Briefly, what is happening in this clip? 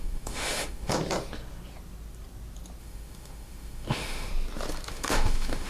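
Plastic shrink wrap being torn and peeled off a trading-card hobby box, crinkling and crackling with irregular sharp snaps.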